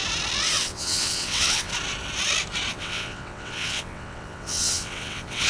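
WLToys 18428 1:18 RC rock crawler's electric motor and gear train whining in short, repeated bursts as the throttle is blipped on and off while it crawls over grass.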